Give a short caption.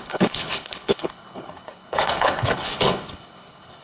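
Trading cards in plastic holders and the card box being handled on the table: a run of irregular rustles and crinkles.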